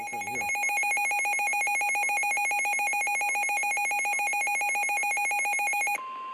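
Midland NOAA weather radio sounding its warning alert, signalling a tornado warning: a rapidly warbling high-pitched alarm over a steady lower tone. About six seconds in it cuts off suddenly and gives way to a single steady tone, the NOAA Weather Radio 1050 Hz warning alarm tone.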